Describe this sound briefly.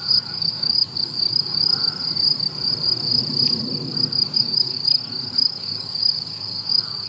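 Meadow insects stridulating.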